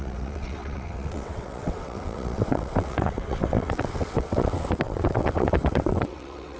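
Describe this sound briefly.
Wind blowing across the microphone with a low rumble.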